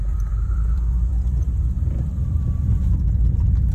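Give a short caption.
Car driving along a dirt road, heard from inside the cabin: a steady low rumble of tyres and engine that grows a little louder.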